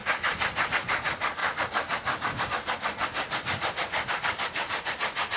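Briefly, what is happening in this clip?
Union Pacific 844, a 4-8-4 steam locomotive, working with a fast, even run of exhaust chuffs.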